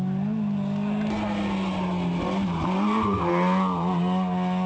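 Competition car's engine at high revs through the slalom cones, dipping and climbing again several times in the middle as the driver lifts and goes back on the throttle. Tyres squeal briefly mid-run.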